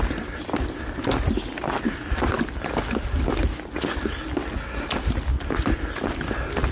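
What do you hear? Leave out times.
Footsteps of a hiker walking along a dirt forest trail at a steady pace, with many short, irregular crunches and clicks.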